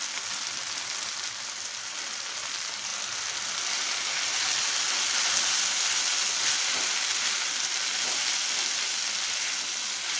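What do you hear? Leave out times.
Vegetables in sauce sizzling steadily in a hot pan while being stirred with a silicone spatula, with boiled spaghetti tossed in among them.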